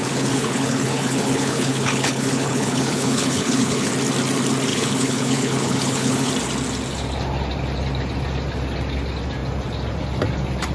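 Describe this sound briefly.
Battered chicken pieces deep-frying in a wok of hot oil: a steady loud sizzle with a low hum underneath.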